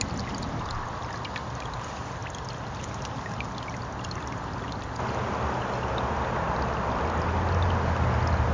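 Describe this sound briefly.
Shallow stream trickling and splashing over a pebble bed.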